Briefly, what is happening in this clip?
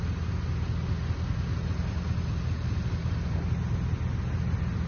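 Heavy diesel engine of earthmoving machinery running steadily.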